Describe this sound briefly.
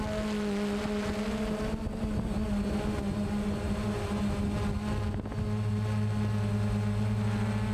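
DJI Phantom quadcopter's propellers whirring steadily, the hum changing pitch in steps as the motors speed up and slow down to manoeuvre.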